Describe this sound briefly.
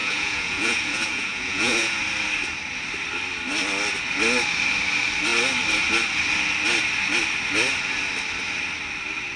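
Off-road enduro motorcycle engine being ridden hard along a rough trail, heard close from the bike itself.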